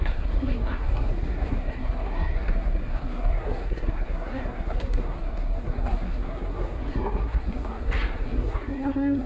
Sun Yat-sen Memorial Hall Station - Enter the Station
Enter the MRT Station, Sony PCM D50 + Soundman OKM II